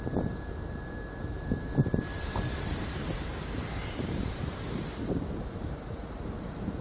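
Loud, steady hiss of pressure being released at a railway station, lasting about three seconds from about two seconds in. Wind buffets the microphone throughout.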